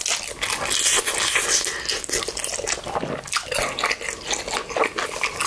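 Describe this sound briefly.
A person eating: several loud slurps of instant ramen noodles, with wet chewing and smacking, and bites of a block of Spam in between.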